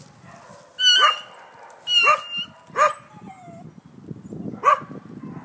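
A dog barking: about five short, separate barks at uneven gaps of one to two seconds.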